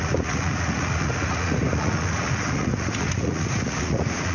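Steady low rumble and road noise of a moving bus, with wind rushing over the microphone from an open window.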